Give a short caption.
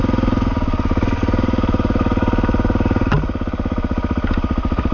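Suzuki DR650 SE single-cylinder four-stroke engine running under way on a dirt trail, with steady firing pulses.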